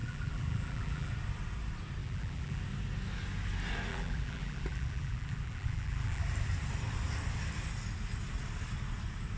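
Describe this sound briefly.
Steady low rumble of motor-vehicle noise.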